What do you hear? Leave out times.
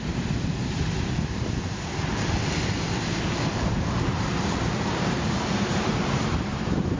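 Steady wind rushing and buffeting the microphone.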